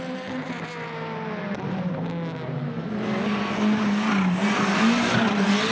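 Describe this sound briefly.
Renault 5 GT Turbo's tuned, turbocharged 1.4-litre four-cylinder engine at racing pace, revving up and dropping back over and over through the gear changes, with tyres squealing through the corners.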